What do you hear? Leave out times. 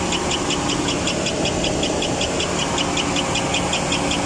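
GMC Yukon V8 engine idling steadily, a fast, even ticking from the top of the engine over a steady hum. This is the noise the owner presents as an engine problem to be diagnosed.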